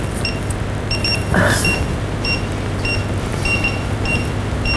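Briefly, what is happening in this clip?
Card payment terminal keypad giving short, faint, high beeps at uneven intervals, about a dozen in all, as the PIN is keyed in and the payment is processed.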